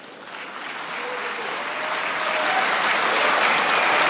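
Large audience applauding, swelling from faint to full over the first three seconds and then holding steady.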